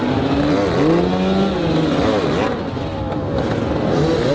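Several hard enduro dirt bikes revving in overlapping bursts, their pitch rising and falling, as the riders fight their way over a tyre obstacle.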